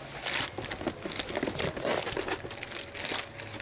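Clear plastic bag crinkling as it is pulled off a cardboard box, in a run of irregular rustles that are loudest about one and a half seconds in.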